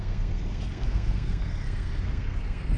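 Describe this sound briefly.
Vehicle engine running slowly.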